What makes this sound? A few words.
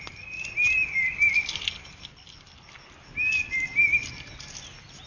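birds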